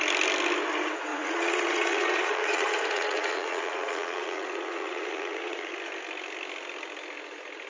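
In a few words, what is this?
tractor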